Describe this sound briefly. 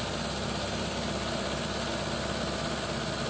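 Mahindra Yuvo Tech 575 DI tractor's diesel engine running while its hydraulics raise a loaded tipping trailer to dump mud. The engine note swells and eases a couple of times.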